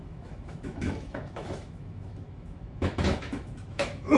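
Knocks and clatter of a fishing reel and its packaging being handled on a counter, in several separate bursts, the loudest near the end.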